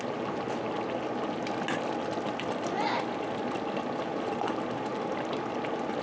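Thick cranberry sauce bubbling and sizzling steadily in a pot on a hot burner, with a couple of light clinks and a scrape of a ladle.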